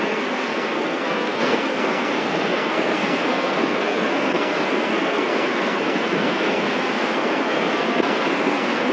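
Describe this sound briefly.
River water rushing steadily over a shallow stony riffle, with a few faint brief knocks.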